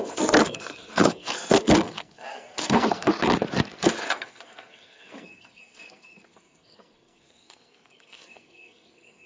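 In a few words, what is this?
handling noise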